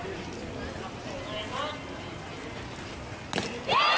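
A baseball fastball popping into the catcher's leather mitt once, sharp and brief, about three and a half seconds in, on a swinging strike three. Faint crowd voices sit beneath it.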